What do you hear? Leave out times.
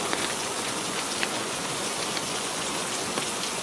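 Steady rain.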